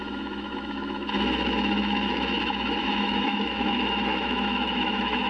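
Milling machine end mill cutting the inside of a T6 turbo exhaust flange port: a steady cutting whine over the machine's motor hum, which gets louder about one and a half seconds in as the cut takes heavier.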